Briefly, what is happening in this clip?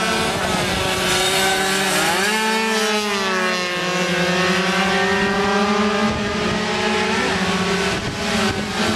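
Several small classic racing motorcycle engines revving hard as the bikes pass and pull away, each engine note climbing in pitch and dropping back at every gear change, over and over, with a steady lower drone underneath.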